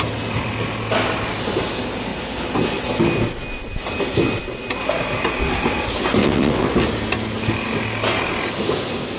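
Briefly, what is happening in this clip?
Automatic cup-mask production machine running.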